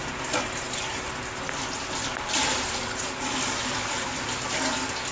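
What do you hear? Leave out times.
Tap water running into a stainless steel sink while a cloth is rubbed and wrung by hand in the stream, with splashing.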